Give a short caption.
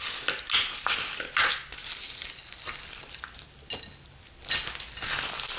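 Hands squishing, stretching and mixing clear slime loaded with foam beads and floam: sticky crackling and crinkling with irregular flurries of small clicks and pops, louder in bursts and quieter in between.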